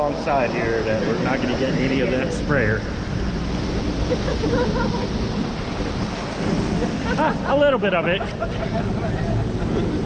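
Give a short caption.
Rushing, churning water around a round river-rapids raft, with wind on the microphone, running steadily throughout.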